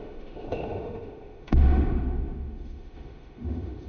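A single sharp thud about halfway through, the loudest sound, followed by a low boom that dies away over about a second, with small scattered knocks and a brief faint ringing tone around it and a softer thud near the end.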